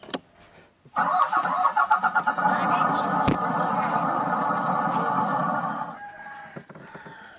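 Battery-powered ride-on toy truck giving out a steady engine-like noise that starts suddenly, holds for about five seconds and fades away, with a sharp click partway through.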